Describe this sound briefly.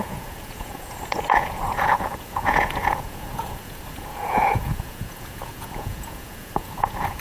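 Muffled underwater handling sounds from a diver laying guideline with a hand-held line reel: scattered sharp clicks and knocks.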